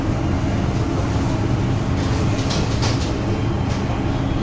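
Steady low rumble with a faint hum, even and unbroken.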